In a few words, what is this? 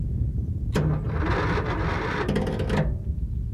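starter motor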